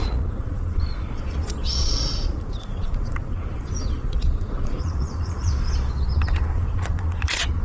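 Wild birds chirping: scattered short, high whistles and chirps, with one buzzy note about two seconds in, over a steady low rumble. A single sharp click near the end is the loudest sound.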